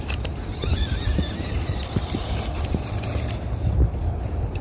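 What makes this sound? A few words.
footsteps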